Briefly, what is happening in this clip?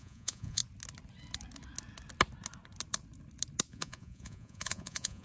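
Split firewood burning in a steel campfire ring, crackling with frequent irregular sharp pops and snaps.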